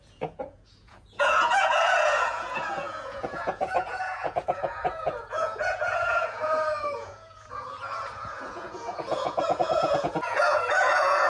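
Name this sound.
rooster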